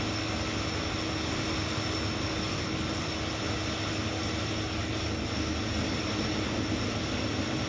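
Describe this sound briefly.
A cement tank-wagon freight train rolling slowly past, heard under a loud, steady background drone with several steady hums.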